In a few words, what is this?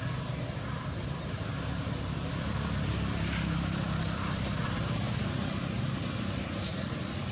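vehicle engine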